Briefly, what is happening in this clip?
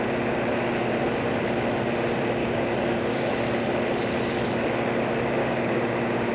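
Propeller aircraft running steadily: an even whirring hum with a couple of held tones that does not rise or fall.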